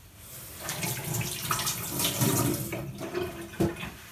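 Water running and splashing at a kitchen sink tap, starting about half a second in, with a sharp knock near the end.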